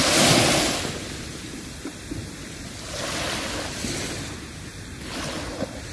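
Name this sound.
ocean waves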